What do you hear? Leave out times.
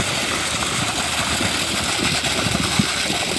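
Concrete pump running steadily while wet concrete pours from the pump hose and splatters into a foundation trench.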